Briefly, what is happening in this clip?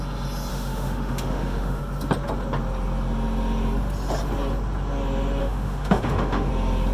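Kobelco SK250LC excavator's diesel engine running with a steady low hum, while sharp metallic clanks and knocks come at irregular intervals over the first two-thirds.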